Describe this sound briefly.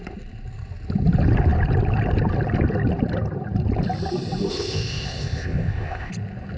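Scuba regulator breathing underwater.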